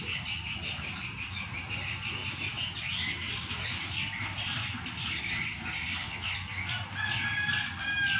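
Birds chirping steadily in rapid short notes, with insects, and a single clear whistled bird note about seven and a half seconds in.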